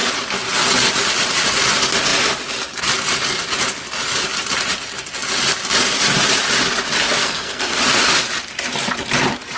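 Plastic mailer bag and wrapping crinkling and rustling as a dress is unpacked, with a sharp crackle about one and a half seconds in.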